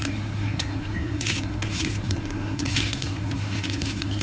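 Hands breaking apart and separating crumbly white chunks on aluminium foil: scattered soft crinkles of the foil and crumbling crunches of the chunks, coming in small clusters, over a steady low hum.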